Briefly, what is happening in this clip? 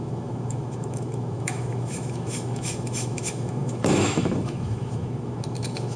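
Small metallic clicks and ticks of a hex driver turning button head screws into a carbon-fibre quadcopter frame.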